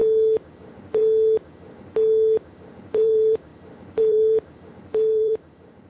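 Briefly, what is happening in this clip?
Countdown leader beeps.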